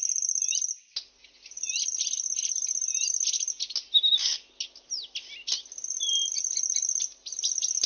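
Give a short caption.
High-pitched insect trilling.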